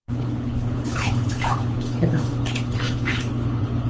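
An elderly, weakened dog giving a few short, faint whimpers that fall in pitch while being bathed in a plastic tub, over a steady low hum.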